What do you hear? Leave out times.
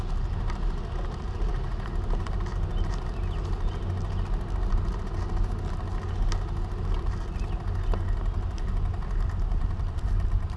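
Steady low rumble of a bicycle rolling slowly across asphalt, picked up by a camera mounted on the bike: wind on the microphone and tyre noise.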